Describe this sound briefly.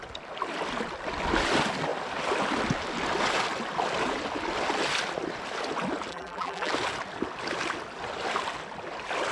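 River water running and splashing over shallow, rippled current, rising and falling in loudness, with occasional wind buffeting the microphone.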